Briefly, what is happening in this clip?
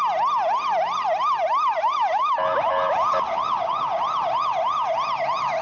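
Portuguese ambulance siren sounding a rapid up-and-down yelp.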